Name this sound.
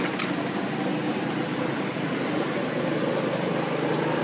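vehicle engine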